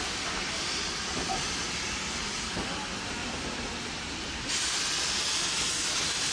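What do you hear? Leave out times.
Heritage steam train drawing out past a platform behind an LMS tank locomotive, with a steady hiss of steam.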